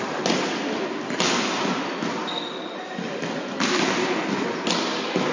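Volleyballs being hit and bouncing on the hard floor of a large sports hall: four or five sharp thuds that ring on in the hall's echo, with players' voices underneath.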